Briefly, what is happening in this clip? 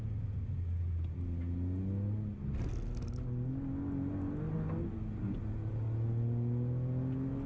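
Toyota GR Yaris's turbocharged 1.6-litre three-cylinder engine heard from inside the cabin under hard track driving, revving up to near 7000 rpm at full throttle, its pitch climbing and dropping sharply at gear changes, with spells off the throttle where the pitch falls away.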